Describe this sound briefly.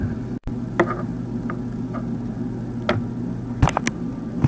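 A few light, irregular clicks and taps over a faint steady hum.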